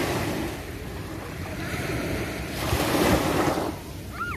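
Small sea waves breaking and washing up a sandy beach, in two surges: one at the start and a second, louder one about three seconds in.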